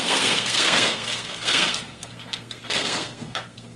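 Clear plastic wrap rustling and crinkling as it is pulled off a metal computer case panel, with sharper crackles about one and a half seconds in and again near the end.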